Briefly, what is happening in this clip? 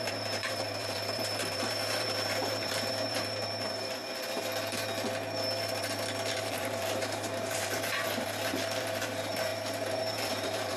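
Twin-shaft shredder running steadily, its motor humming while the cutters chew through Kinetic Sand with scattered clicks and crackles.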